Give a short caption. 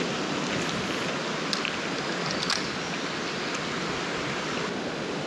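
Steady rush of creek water running over a rocky bed.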